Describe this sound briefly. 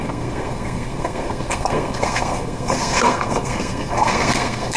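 A person biting and chewing refrozen powdery ice, close-miked, giving crisp crunches.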